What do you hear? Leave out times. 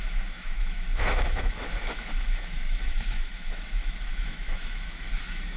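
Wind buffeting the camera's microphone: an uneven low rumble.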